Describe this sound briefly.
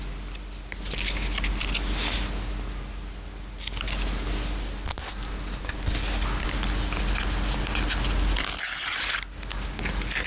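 A sticker packet torn open by hand.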